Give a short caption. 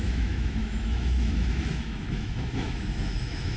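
Loud, deep rumble of an underground metro station.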